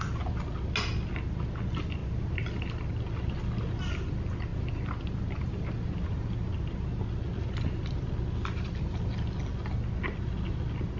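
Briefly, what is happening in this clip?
A person chewing soft food.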